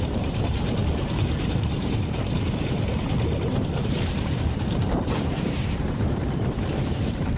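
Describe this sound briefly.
A motorboat's engine running steadily and loudly.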